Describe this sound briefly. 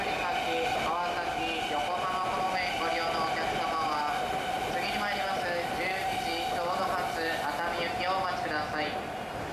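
Electric commuter trains running past on the station tracks.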